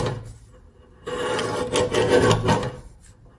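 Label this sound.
paper cutter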